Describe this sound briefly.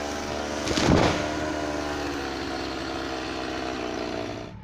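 An engine running.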